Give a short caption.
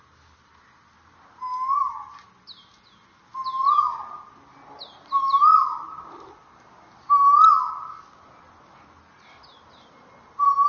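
A bird calling loudly and over and over.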